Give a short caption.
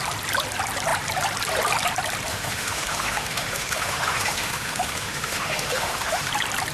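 Shallow stream flowing, heard close to the water's surface: a steady rush with a constant run of small gurgles and trickles.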